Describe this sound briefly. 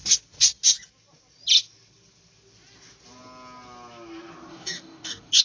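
Budgerigars in an aviary giving short, sharp, high chirps, singly and in quick clusters, about a dozen in all.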